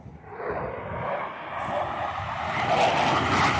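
Jet engines of military fighter jets flying past low. The noise builds steadily from about half a second in and is loud by the end.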